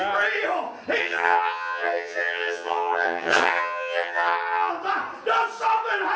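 Loud, impassioned shouting by a preacher, with congregation voices calling out.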